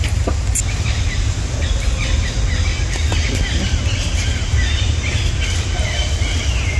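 Outdoor ambience: a steady low rumble under faint bird chirps, with a few light clicks and a thin held whistle near the end.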